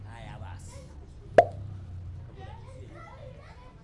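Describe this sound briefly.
Voices of people talking in the background, children's voices among them.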